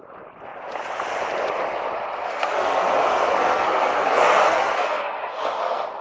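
Small waves breaking and washing up a sandy beach: a hiss of surf that swells to its loudest about three and a half seconds in, then falls away, with a smaller surge near the end.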